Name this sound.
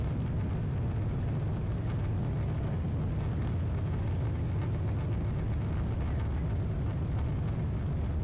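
jet engine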